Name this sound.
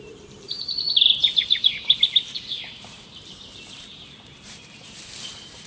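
bird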